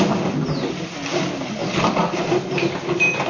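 Empty plastic PET bottles clattering and crinkling as they are tipped out of sacks into the top of a baling press, with the plastic sacks rustling.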